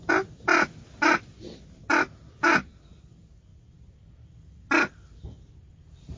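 Duck call blown in a hunting blind, sounding loud mallard hen quacks: five short quacks over about two and a half seconds, then one more about two seconds later.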